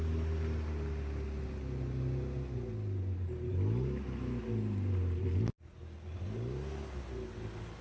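Motorboat engine running, its pitch rising and falling as the speed changes. It drops out abruptly a little before five and a half seconds in, then resumes.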